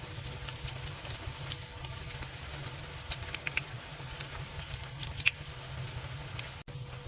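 Falafel balls deep-frying in hot oil: steady sizzling with many small, scattered crackles and pops over a low rumble. The sound cuts out for an instant near the end.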